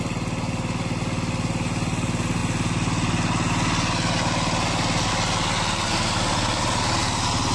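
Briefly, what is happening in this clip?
Power tiller's single-cylinder diesel engine running steadily under load as its rotavator churns through flooded paddy mud.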